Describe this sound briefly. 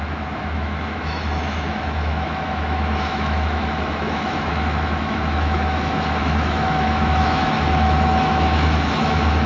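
Soo Line EMD SD60 diesel locomotives passing close, engines running with a pulsing low rumble and a steady whine, growing louder as they approach.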